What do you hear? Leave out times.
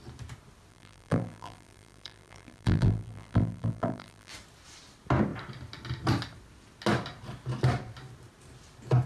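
Old wooden kitchen cabinet doors and drawers being opened and knocked about: a string of about ten knocks and thuds.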